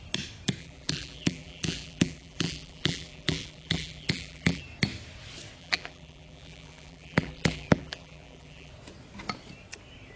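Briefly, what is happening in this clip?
Close hand-work on a plastic bottle and a tin can.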